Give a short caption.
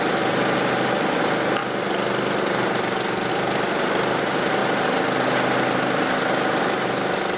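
Engine of a truck-mounted loader crane running steadily, driving the crane's hydraulics, with an even, unchanging pitch.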